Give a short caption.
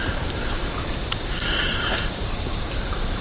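Insects trilling steadily in summer woodland, a thin high drone.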